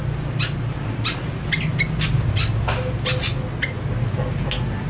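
Male yellow-vented bulbul (trucukan) singing a short bubbly warbled phrase near the end, the loudest sound, after a run of short sharp ticks, over a steady low hum.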